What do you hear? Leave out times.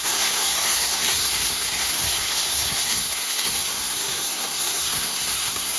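A robotic MIG welding arc laying a weld on a steel frame, sizzling steadily.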